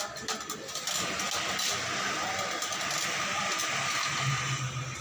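Sewing machine running, with scattered clicks and knocks; a low steady hum comes in about four seconds in.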